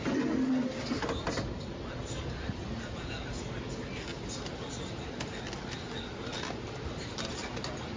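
A man's short laugh in the first second, then steady low background noise at an even level, like distant traffic or a running motor.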